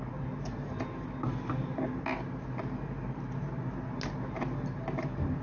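Light plastic clicks and knocks as a small dropper bottle is handled and pulled out of a clear plastic jar, over a steady low hum. The sharpest clicks come between about one and two seconds in.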